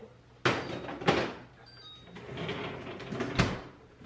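A French-door refrigerator's pull-out freezer drawer: clunks and rattles as it is rummaged, then the drawer slides shut and closes with a thump near the end.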